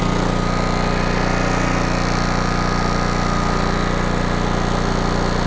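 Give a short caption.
Kohler Command air-cooled engine running steadily at a constant speed.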